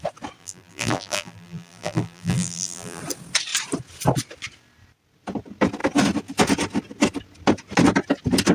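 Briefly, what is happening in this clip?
Sped-up workshop handling noise.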